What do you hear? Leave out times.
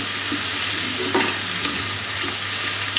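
Hot oil sizzling faintly in a kadai of freshly fried onion and capsicum, the burner just switched off. A wooden spatula scoops the pieces out, with a few brief scrapes against the pan.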